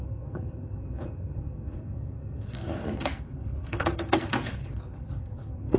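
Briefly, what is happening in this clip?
Packing tape being peeled off the plastic housing of a 3D printer: a few sharp clicks and snaps early on.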